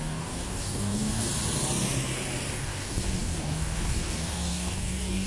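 A car driving past on a city street, its tyre and engine noise swelling to a peak about one and a half seconds in and then fading, over a low rumble of traffic.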